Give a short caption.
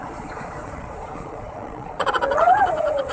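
Water of a small waterfall and shallow pool rushing steadily.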